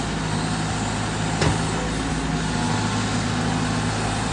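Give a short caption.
Diesel engine of a SANY wheeled excavator running steadily under load while it digs.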